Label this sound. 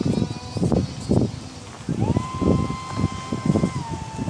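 ducted fan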